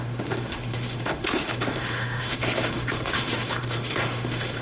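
Paper banknotes rustling and a clear plastic binder pocket crinkling as cash is slid into it, with scattered soft clicks and rustles, the sharpest about one and a half seconds in and again near the end.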